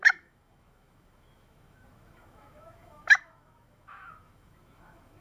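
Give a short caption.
Junglefowl hen calls played as a lure.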